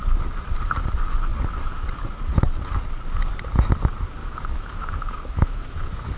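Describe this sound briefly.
Mountain bike rolling over a rocky dirt track: a steady low rumble of tyres on dirt and gravel, with irregular knocks and rattles as the bike jolts over stones.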